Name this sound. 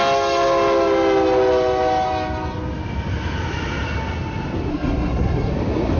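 train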